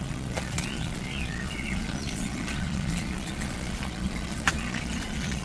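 Outdoor garden ambience: small birds chirping faintly over a steady low rumble, with a few sharp ticks, the loudest about two-thirds of the way through.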